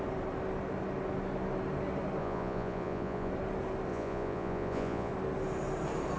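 A subway train standing at a station platform, its equipment giving a steady two-tone hum. Short high hisses of air come about four and five seconds in, and a sharp click or thump near the end.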